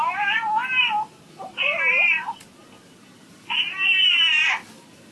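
Domestic tortoiseshell cat meowing repeatedly: about four drawn-out meows, each under a second, with short pauses between them.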